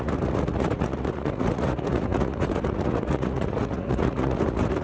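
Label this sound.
wind noise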